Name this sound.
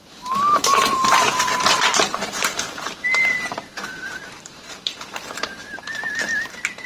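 whistling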